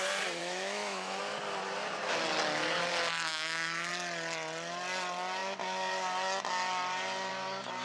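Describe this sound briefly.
Several stock cars' engines revving hard as they race on a dirt track, the pitches of the different engines rising and falling against each other.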